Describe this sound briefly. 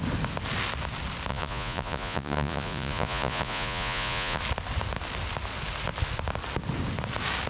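Aerial fireworks display: shells bursting one after another, many sharp bangs close together over a continuous hiss.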